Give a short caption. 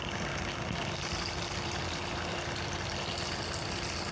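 Steady outdoor background noise: an even hiss with a faint steady hum.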